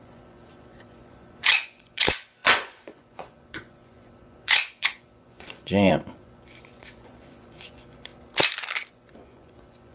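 Sharp metallic clacks of a Walther PK380 pistol being worked by hand, its slide racked and snapped forward. There are about six clacks, some in pairs a fraction of a second apart, and the loudest comes near the end.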